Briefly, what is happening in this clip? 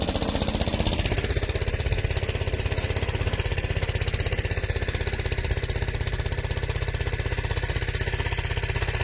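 Small gasoline engine driving a transfer pump, running steadily with a fast rattling beat.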